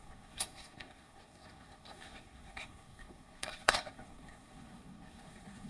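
Scattered metal clicks and clinks of a screwdriver working the brake pads loose from a Mitsubishi Outlander's front brake caliper, with one sharper clack about four seconds in. A faint low hum starts near the end.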